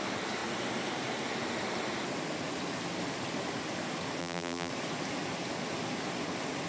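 Steady rushing noise of heavy rain, unchanging, with no separate knocks or drops standing out.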